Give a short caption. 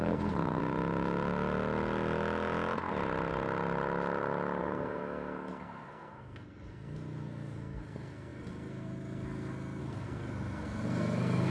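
Harley-Davidson Street Glide V-twin running through Bassani DNT slip-on mufflers, accelerating hard through the gears. The exhaust note climbs in pitch and drops back at each upshift, in three separate runs with quieter stretches between them.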